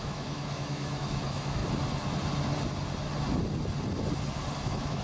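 Small ISEKI rice combine harvester running steadily as it cuts rice, a continuous engine drone with a low hum.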